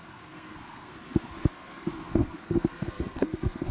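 Steady hiss of an old analogue lecture recording. From about one and a half seconds in comes a quickening run of soft, low knocks and bumps close to the microphone.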